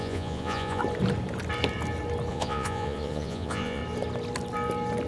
Lake of Piediluco, Umbria, Lapping and Bells
lapping, bells and fishing boat